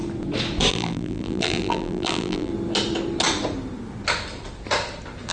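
Wall light switches clicked one after another, a row of sharp clicks about one every half second to second, as the room lights go off. A faint steady hum underneath drops in pitch about three and a half seconds in.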